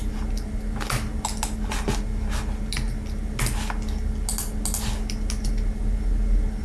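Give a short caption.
Computer keyboard keys and mouse buttons clicking at irregular intervals over a steady low electrical hum.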